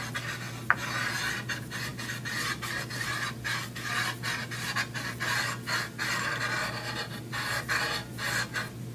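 A rust eraser scrubbed back and forth along the steel blade of a guillotine paper cutter, about two to three rubbing strokes a second, to scrub off corrosion. A single sharp click comes about half a second in.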